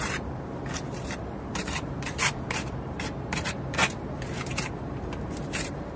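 Small trowel scraping and smoothing wet plaster mortar into holes in a concrete-block wall: a series of short, irregular scrapes and scratches.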